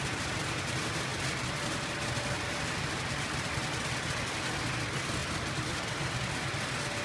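Steady hum and hiss of food-processing machinery running on a roasted-peanut colour sorting line, with no change in level.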